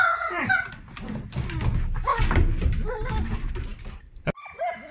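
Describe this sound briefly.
Two dogs, a Chesapeake Bay Retriever and a chocolate Labrador, playing 'bitey face': a string of high, wavering whines and yips.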